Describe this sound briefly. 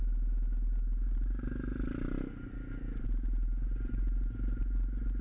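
Pit bike's small single-cylinder four-stroke engine running on a trail ride, the revs rising and falling.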